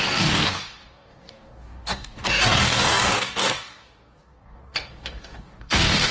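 A handheld power tool run in three short bursts of about a second each, with a few small clicks and knocks between them.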